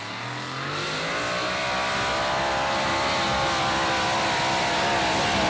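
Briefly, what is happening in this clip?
Supercharged engine of a two-wheel-drive pulling pickup at full throttle, hauling the sled.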